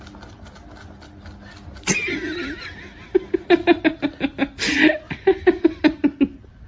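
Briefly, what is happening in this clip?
A person laughing off camera.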